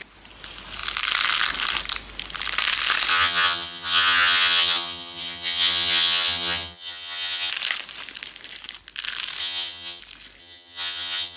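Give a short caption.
Slime being squeezed, pressed and kneaded by hand: loud crunching and crackling in two long stretches, with quieter stretches of sticky clicks and pops in between.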